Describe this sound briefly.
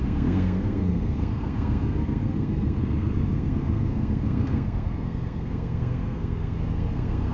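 Triumph Tiger Explorer 1200's three-cylinder engine running on the road with a steady low rumble.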